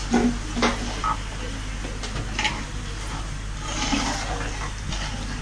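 Metal ladle stirring milk in a steel pot: the liquid sloshes and swirls, and the ladle knocks against the pot a few times in the first second or so.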